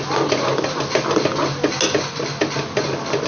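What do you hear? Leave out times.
A spoon knocking and scraping irregularly against a granite-coated pot as a thickening mango and cornflour pudding mixture is stirred continuously to keep it from sticking to the bottom. A steady low hum runs underneath.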